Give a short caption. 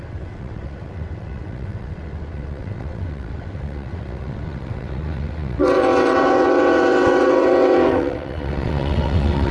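BNSF freight train approaching, its diesel locomotives' low rumble growing louder.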